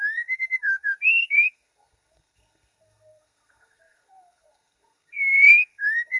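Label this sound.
shama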